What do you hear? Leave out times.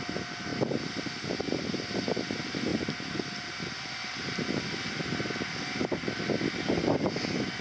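Strong wind buffeting the microphone, over the steady hum of a diesel multiple unit idling while it stands at the platform.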